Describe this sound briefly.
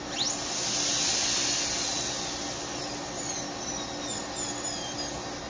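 High-speed air-turbine dental handpiece with a round bur running against a typodont tooth as the access cavity is widened, a high hissing whine whose pitch rises and falls under load.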